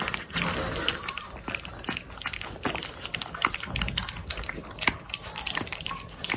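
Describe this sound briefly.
A puppy lapping milk from a steel bowl.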